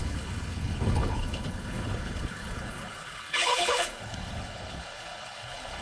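Steady low engine and road rumble inside a moving truck cab, with a short warbling horn blast about three seconds in, lasting about half a second.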